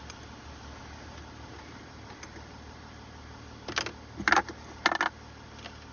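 Range Rover engine idling, heard inside the cabin as a steady low hum. A few plastic clicks and knocks about three and a half to four and a half seconds in, as the centre-console lid and storage tray are lifted open.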